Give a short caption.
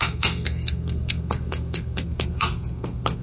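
Sharp clicks of a paint-loaded painting brush being knocked against another brush to splatter paint.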